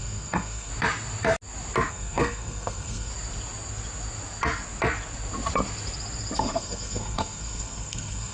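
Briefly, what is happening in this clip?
Hammer striking a chisel into a solid wooden beam.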